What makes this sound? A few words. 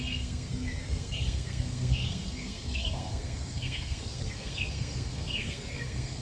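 animal call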